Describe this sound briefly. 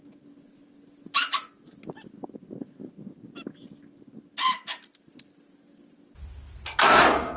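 The sawmill's small gas engine being cranked by its electric starter on a weak, dying lawnmower battery.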